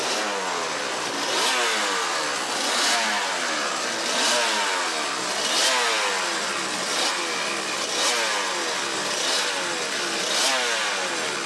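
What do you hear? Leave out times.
Race motorcycle engines being revved in repeated throttle blips.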